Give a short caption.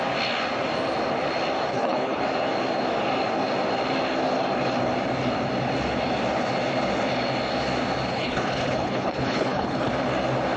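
Bombardier Dash 8 Q400 turboprop taxiing, its two turboprop engines and propellers giving a steady drone made up of several held pitches.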